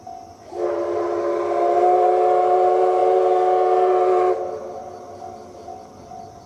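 Steam whistle of the C11 207 steam locomotive sounding one long blast of about four seconds, several steady tones together, starting about half a second in.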